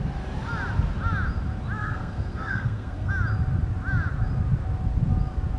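A crow cawing, six calls in a row about two-thirds of a second apart, over a low steady rumble.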